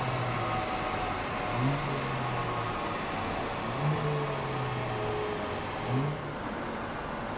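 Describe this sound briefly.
Turbocharged 2.0-litre four-cylinder of a stock VW Golf GTI Mk8 running hard on a chassis dynamometer.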